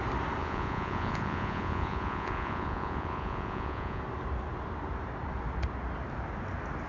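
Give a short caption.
City road traffic: a steady wash of cars passing on a multi-lane street.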